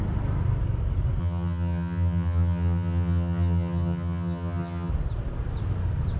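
Steady low rumble of a car driving along a city street: engine and road noise. From about halfway through, a run of short, high chirps, each falling in pitch, repeats about twice a second.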